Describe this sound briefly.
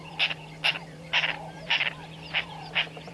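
Frogs calling at a waterhole.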